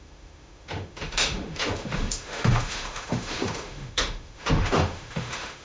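A room door being handled: a run of latch clicks and knocks with low thumps, the sharpest about one and a half seconds in and another cluster near the end.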